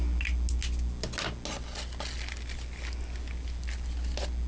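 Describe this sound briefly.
Paper being handled: scattered rustles, crinkles and light sharp taps, including some tearing, over a steady low hum.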